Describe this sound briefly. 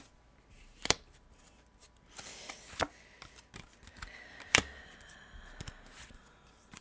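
Tarot cards being dealt from the deck and laid on a cloth-covered table.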